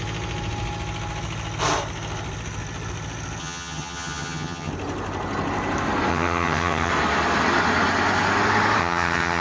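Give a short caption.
Kubota L1801 tractor's diesel engine running steadily as it drives.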